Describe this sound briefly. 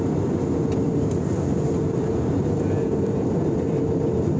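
Jet airliner cabin noise in cruise flight: a loud, steady rushing roar with a steady hum riding over it.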